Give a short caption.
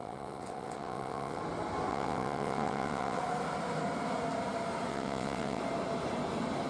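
A freight train hauled by two electric locomotives, a Siemens Vectron and a Class 189, passing close with enclosed car-carrier wagons.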